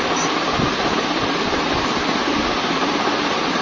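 Steady background hiss of the call line and room, with no speech.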